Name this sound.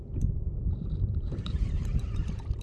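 kayak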